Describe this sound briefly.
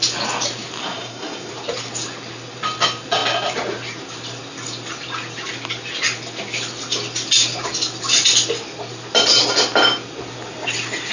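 Dishes being hand-washed at a sink.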